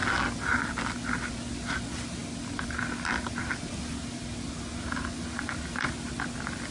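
Brause Rose flex dip nib on a Jinhao x450 fountain pen scratching across paper in short strokes as script is written, with a few sharp ticks of the nib.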